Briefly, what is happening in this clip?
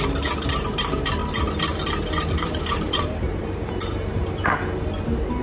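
Wire whisk beating eggs in a glass measuring cup.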